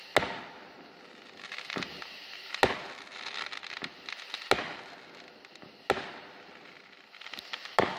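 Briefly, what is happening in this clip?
Fireworks going off.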